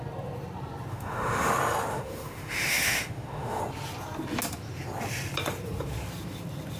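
Soft rustling and patting of a besan dough ball being pressed and turned in dry flour by hand, then a sharp knock about halfway through and two more a second later as the wooden rolling pin comes onto the counter. Quiet throughout.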